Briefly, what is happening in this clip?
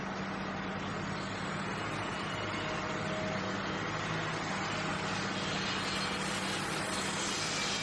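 Road noise heard from inside a moving car: a steady hum of engine and tyres.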